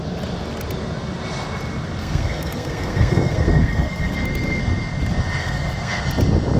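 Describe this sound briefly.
Airbus A350-900 airliner's Rolls-Royce Trent XWB jet engines running during its landing rollout on the runway: a deep rumble.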